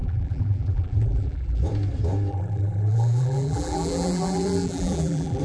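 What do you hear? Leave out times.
The Honda Civic's H23A/B16 (H2B) swapped four-cylinder engine, heard from inside the cabin while driving.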